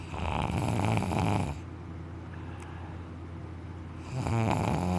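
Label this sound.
snoring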